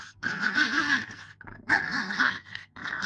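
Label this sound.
dog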